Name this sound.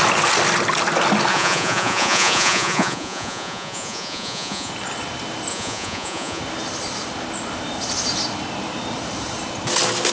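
water splashing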